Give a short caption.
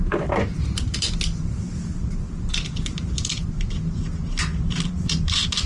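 Light clicks and ticks of hands fitting small ring-terminal wires and nuts onto battery cell terminal studs, scattered irregularly over a faint steady low hum.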